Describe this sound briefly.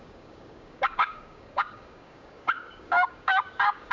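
Hunter's turkey call sending out hen yelps to draw a gobbler's answer: three sharp notes.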